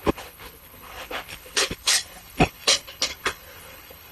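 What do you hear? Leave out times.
Hard plastic and metal parts of a laser engraver kit handled on a desk: scattered sharp clicks and knocks as pieces are picked up and set down, with three stretches of rustling.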